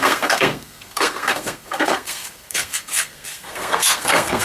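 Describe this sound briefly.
Rummaging through small parts and tools on a cluttered workbench, searching for lost screws.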